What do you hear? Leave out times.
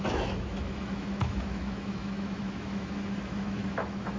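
Heavy diesel construction machinery running steadily with a constant low hum.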